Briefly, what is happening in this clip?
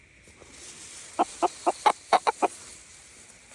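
Chicken clucking.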